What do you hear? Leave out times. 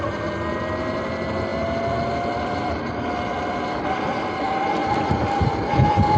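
Electric off-road bike's motor whining while riding along a dirt trail.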